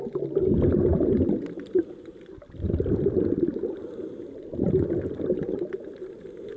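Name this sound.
scuba bubbles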